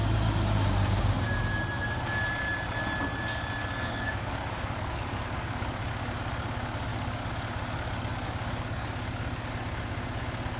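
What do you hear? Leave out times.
Fire department tower ladder truck's diesel engine running as it rolls past.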